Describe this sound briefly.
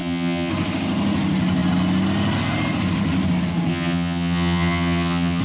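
320 cubic-inch Buick straight-eight engine of a land-speed lakester idling steadily.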